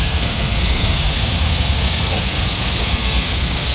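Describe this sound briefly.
Electric RC micro helicopter with a metal rotor head, its motor and rotor whining at a steady pitch.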